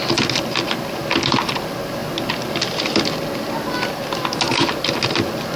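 Typing on a computer keyboard: irregular keystroke clicks in short clusters with pauses between, as a line of text is typed.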